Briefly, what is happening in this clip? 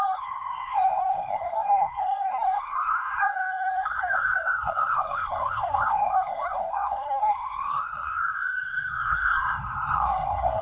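Sirens of parked fire-service vehicles sounding together, as a salute to a fallen firefighter.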